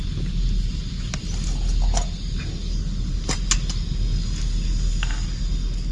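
A few light clicks and taps as a glass bowl and a steel dish are picked up and handled, over a steady low rumble.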